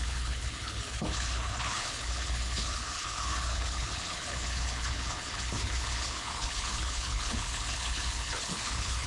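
Catfish fillet frying in hot olive oil in a small pan: a steady sizzle, with one light click about one and a half seconds in.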